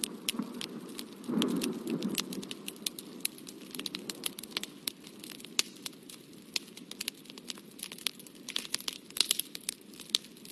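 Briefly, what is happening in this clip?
Irregular scratching and crackling of a drawing tool working on paper, close to the microphone.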